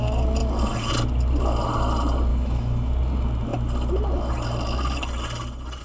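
Steady low rumble of a car's engine and running gear, picked up by a dashcam inside the cabin, with faint short squeaks and scraping sounds over it.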